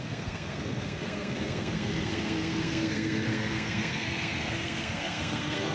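Steady hiss of rain and tyres on a soaked road, swelling toward the middle and later part as a small truck drives past on the wet tarmac.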